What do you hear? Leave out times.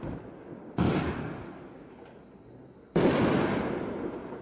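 24-shot consumer fireworks cake (Iron Man 'Singularity') firing.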